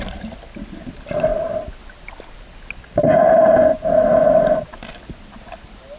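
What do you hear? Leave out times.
A snorkeler breathing through a snorkel, heard underwater.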